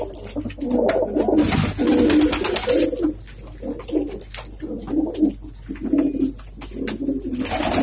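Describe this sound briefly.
Many domestic pigeons cooing continually in a loft, with a few short rustling sounds mixed in.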